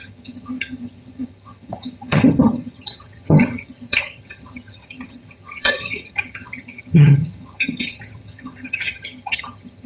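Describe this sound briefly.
Close-up eating sounds: a metal fork clicking and scraping on a glass plate, with chewing and wet mouth noises in short, scattered bursts.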